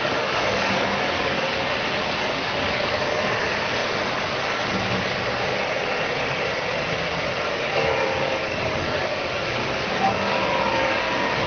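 O scale model trains running past on the layout's track: a steady rolling rumble of metal wheels on the rails, with a light whine joining in about seven and a half seconds in.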